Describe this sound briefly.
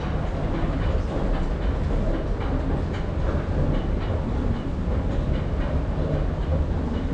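Escalator running under load: a steady low mechanical rumble with faint clatter from the moving steps.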